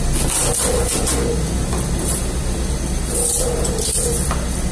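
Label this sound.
grater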